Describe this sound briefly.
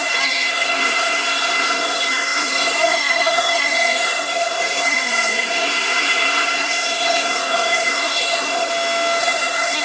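Router table running steadily with a 1/8 inch roundover bit as a poplar slat is fed along the fence to round its edges.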